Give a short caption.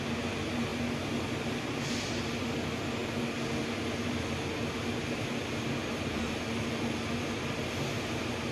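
Steady machine noise with a constant low hum, like running cooling fans, with a few light clicks now and then.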